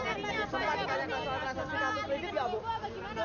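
Several voices talking over one another: reporters in a press scrum calling out questions at once.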